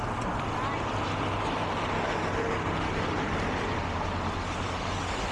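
Road traffic on an urban seafront road, with a vehicle passing that swells loudest about two and a half seconds in.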